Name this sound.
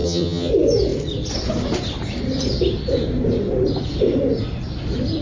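pigeon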